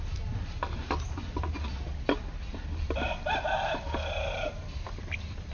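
Light clicks and scrapes of a small hand tool working a brass piece. About halfway through, a rooster crows once for about a second and a half.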